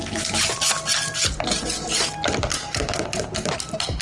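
Wire balloon whisk beating a thick egg-yolk and cheese paste in a stainless steel bowl: fast, irregular clicking and scraping of the wires against the metal.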